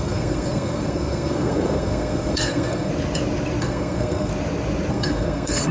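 Tableware clinking: a few light taps of utensils on dishes, then a sharp, louder clink near the end that rings on briefly.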